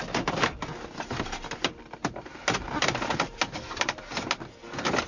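Irregular clicks, taps and rustling of hands handling a hand tool and plastic car interior trim, with the sleeve brushing close past the microphone.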